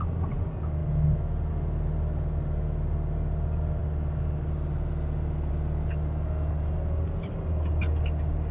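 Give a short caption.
Kubota RX-503S mini excavator's diesel engine running steadily, heard from the operator's seat, with a few faint light knocks as the bucket works the soil.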